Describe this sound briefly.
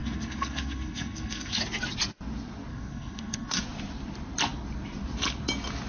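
Slime being pressed and stretched by hand, giving scattered sharp clicks and pops over a faint hiss.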